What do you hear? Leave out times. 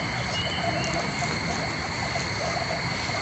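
Frog and insect chorus: a steady high trill over a warbling croaking chorus.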